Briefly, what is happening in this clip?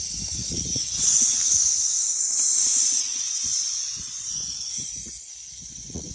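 Burrowing owl chicks giving their rattlesnake-like defensive hiss, a loud, rasping hiss at being handled in the nest burrow.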